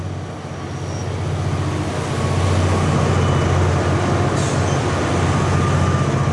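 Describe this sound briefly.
Two ex-Queensland 2300 class diesel-electric locomotives with V12 EMD engines working hard, hauling a loaded gypsum train up a grade.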